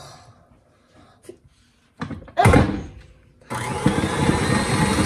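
Tilt-head KitchenAid Classic stand mixer: a loud clunk about two and a half seconds in as its head is lowered onto the bowl, then about a second later the motor starts and runs steadily, its flat beater working the stiff peanut-butter cookie dough.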